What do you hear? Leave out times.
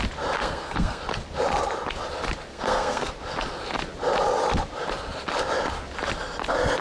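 Footsteps of a person jogging on a packed dirt-and-gravel forest trail: a steady, even stride of footfalls.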